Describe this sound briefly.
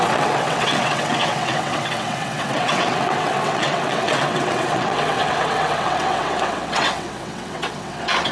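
A 2005 New Holland EH80 excavator's Isuzu four-cylinder diesel engine running steadily.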